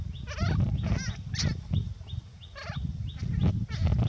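Baby macaque calling: a series of short, high-pitched squealing cries, typical of a young monkey calling for its mother.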